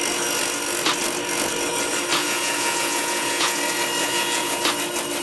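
Table saw running with a steady hum, and a light click repeating about every second and a quarter.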